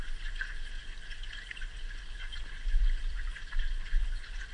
Utena, Lithuania, underwater
hydrophone in the city's lake. some low noise from the traffick, some motor noise from the water pump, some water insects and underwater flows